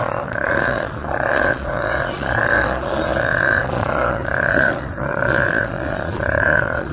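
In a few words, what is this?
frog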